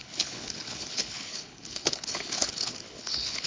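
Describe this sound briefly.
Small knife and hands cutting and picking wild mushrooms at a tree base and in leaf litter: irregular soft clicks, snaps and rustles.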